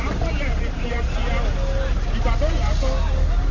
Yaba Lagos - Lagos by Bus(Obalende) with Fuji soundtrack (LagosSoundscape)